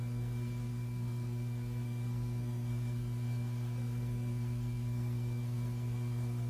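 Steady low electrical hum with faint hiss, unchanging throughout: the background noise of an old film soundtrack.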